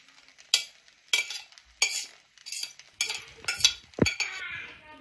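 Utensils scraping and clinking against a metal cooking pot as cooked pasta is mixed, a string of sharp scrapes and clinks about every half second.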